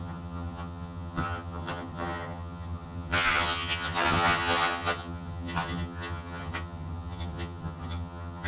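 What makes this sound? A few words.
packaging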